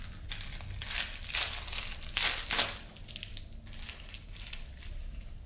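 Crinkling and rustling, like wrapping or packaging being handled: a run of crackling strokes, loudest about one and a half to two and a half seconds in.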